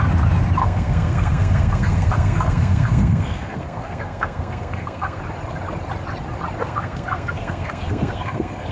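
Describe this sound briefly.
A large flock of 35-day-old broiler chickens clucking and calling continuously, many short calls overlapping.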